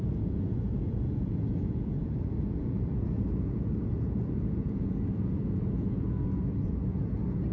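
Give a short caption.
Boeing 737-800 cabin noise from a window seat over the wing: the steady roar of the CFM56 turbofan engines and airflow, with a low hum beneath it, while the jet is on approach with flaps extended.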